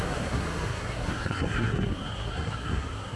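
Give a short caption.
Wind buffeting the microphone of a motorbike riding slowly in traffic, with the rumble of the bike and the surrounding cars and scooters.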